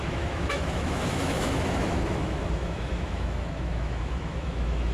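Road traffic going by: a steady low rumble with a vehicle swelling past about one to two seconds in. There is a single light metallic click near the start.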